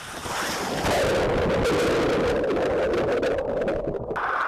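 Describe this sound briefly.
Water rushing and splashing over a pool water slide and against the rider's wearable camera as they slide down.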